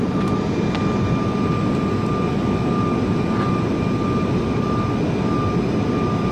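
A steady, loud mechanical drone, a dense rumble with a thin steady high whine over it that never lets up.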